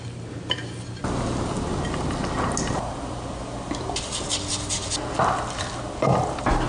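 A wooden spoon stirring and scraping dumpling filling in a ceramic bowl, with a few sharp clicks and two louder knocks of the utensil against the dish near the end.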